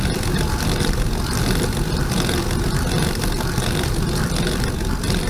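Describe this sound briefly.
Steady low rumble of wind and road noise on a bicycle-mounted camera's microphone while riding.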